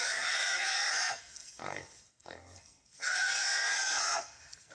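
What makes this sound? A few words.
pig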